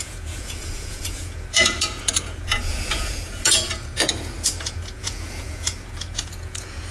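Metallic clinks and ticks of a steel box-end wrench and bolt against a tractor's hydraulic manifold, as the wrench is brought in and fitted on the bolt. A few sharp, louder clinks come about one and a half and three and a half seconds in, with light ticking between, over a faint low hum.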